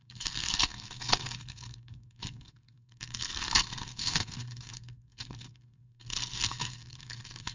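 Wrappers of 2020 Bowman Draft trading-card packs being torn open and crinkled, in three bursts of about two seconds each, over a faint steady low hum.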